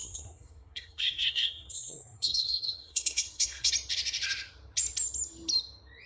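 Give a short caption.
Cucak cungkok, a leafbird, singing: loud, rapid phrases of sharp chirps and whistled notes in quick bursts.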